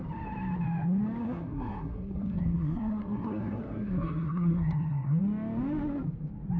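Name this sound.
drifting car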